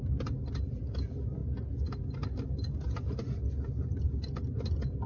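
Inside the cab of an Isuzu D-Max 4WD driving on a rough dirt track: a steady low drone of engine and tyres, with frequent light clicks and rattles as the vehicle jolts over the ground.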